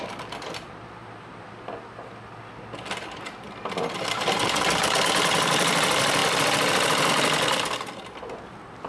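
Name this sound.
sewing machine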